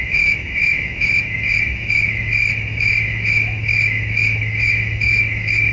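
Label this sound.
cricket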